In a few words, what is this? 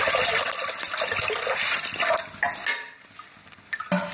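pouring water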